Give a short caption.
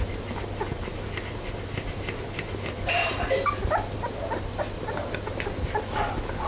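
Newborn Pembroke Welsh corgi puppies nursing, with faint suckling clicks and small high squeaks and whimpers.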